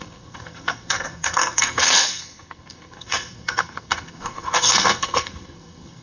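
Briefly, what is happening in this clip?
Pump-action shotgun being hand-loaded during a dry-fire reload drill: a run of metallic clicks and clacks as a shell goes over the top into the chamber and the action is closed.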